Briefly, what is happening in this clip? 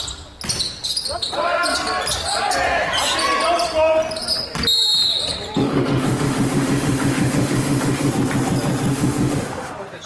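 Basketball game in a sports hall: the ball being dribbled on the hardwood floor in an even beat, with players and spectators shouting.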